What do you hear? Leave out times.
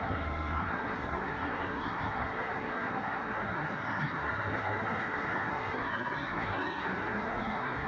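Steady hum of city road traffic from the street below.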